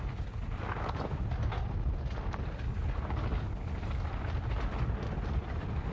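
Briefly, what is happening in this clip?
Wind buffeting the microphone and tyres rumbling on a dirt singletrack as a mountain bike descends at speed, with scattered short knocks and rattles from the bike over bumps.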